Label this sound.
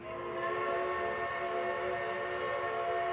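steam whistle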